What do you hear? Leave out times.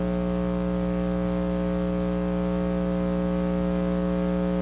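Steady electrical mains hum with a buzzy stack of overtones, growing slightly louder, with nothing else heard.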